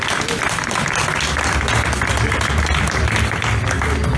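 Audience applauding, with many overlapping hand claps.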